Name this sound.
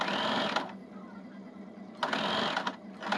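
sewing machine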